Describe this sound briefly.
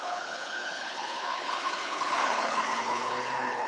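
Sirens of LAFD Engine 7 and Rescue 7 wailing, several overlapping tones rising and falling in pitch, growing louder as the fire apparatus approach through traffic.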